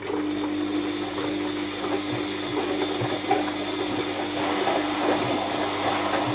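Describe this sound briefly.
Bosch Maxx 6 washing machine's drain pump running, emptying the wash water before the spin.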